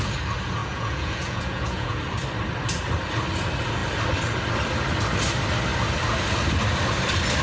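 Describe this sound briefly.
CC 201-class diesel-electric locomotive moving slowly past: its diesel engine runs with a steady low rumble while the wheels click and clank over the rail joints.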